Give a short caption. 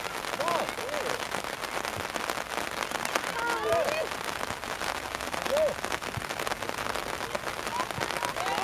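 Scattered high-pitched shouts and calls from young players and onlookers at a youth football match, over a steady crackling hiss.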